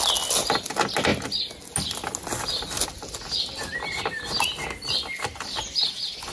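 Small birds chirping, with a few sharp clicks and taps, the loudest a little over half a second in, as screws are worked out of a MINI F56's front panel by hand.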